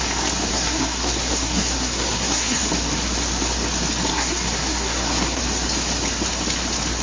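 Hot jelly ladled through a plastic canning funnel into a glass jar, with a few faint clinks of the ladle over a steady low hum and hiss.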